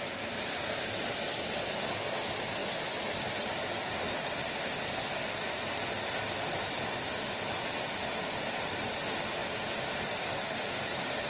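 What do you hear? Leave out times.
Steady, even rushing of a waterfall pouring into a pond.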